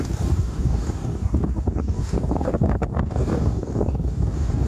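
Strong wind buffeting the microphone in a steady low rumble, with choppy harbour water splashing beneath it.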